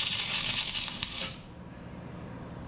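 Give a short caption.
Two long bursts of hissing spray from a hand-held trigger gun on a hose.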